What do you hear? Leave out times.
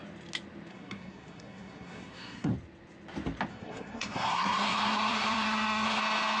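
A few light clicks and taps of wire handling.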